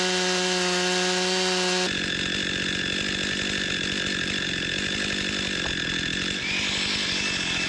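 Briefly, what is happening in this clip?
Two-stroke chainsaw running steadily at high revs on an Alaskan chainsaw mill, ripping boards from a large white pine log.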